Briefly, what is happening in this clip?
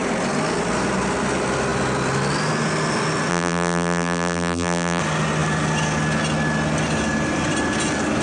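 Case IH Maxxum MX170 tractor's Cummins diesel engine running steadily.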